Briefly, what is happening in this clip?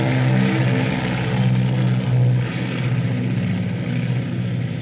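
Propeller aircraft engines droning steadily overhead.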